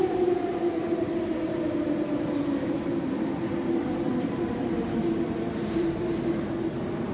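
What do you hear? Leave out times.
Athens Metro Line 2 train pulling into the station and braking. Its whine falls steadily in pitch as it slows.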